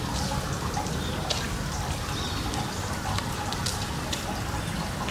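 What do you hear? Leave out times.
Steady trickle of running water with scattered small drips and ticks.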